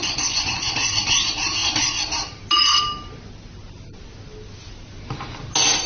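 Metal teaspoon stirring yeast and sugar into warm water in a ceramic bowl, scraping and clinking against the bowl for about three seconds and ending with a sharp ringing clink on the rim. A short rubbing sound near the end as the bowl is picked up and moved on the counter.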